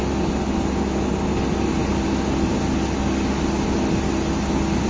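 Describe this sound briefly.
Passenger engine boat's motor running steadily under way: a constant droning hum with an even hiss over it.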